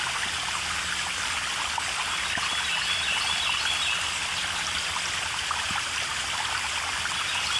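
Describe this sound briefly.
Steady sound of running water like a stream.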